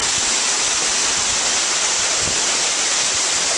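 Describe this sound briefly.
A large waterfall pouring steadily into its pool: a constant, even rush of falling water and spray.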